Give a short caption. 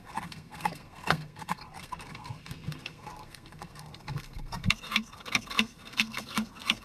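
Hand chisel paring shavings from a wooden beam.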